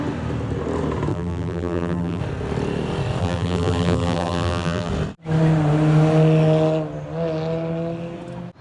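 Motorcycles and cars revving and accelerating along a street, with loud exhaust notes rising in pitch. The sound drops out sharply twice. After the first drop-out, a loud steady engine note is held for about a second and a half.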